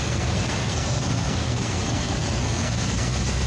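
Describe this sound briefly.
Street traffic noise at a city intersection.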